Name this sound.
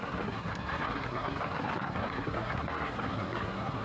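traffic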